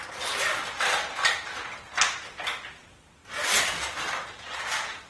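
Zip of a small clear plastic toy bag being pulled open by hand in several short pulls, with crinkling of the plastic and a few sharp clicks.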